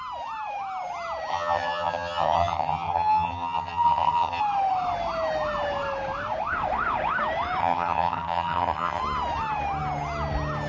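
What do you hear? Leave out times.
Emergency vehicle sirens sounding together.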